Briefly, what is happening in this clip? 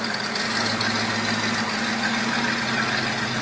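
1965 GMC Suburban hot rod's engine idling steadily, its level rising and falling a little at times.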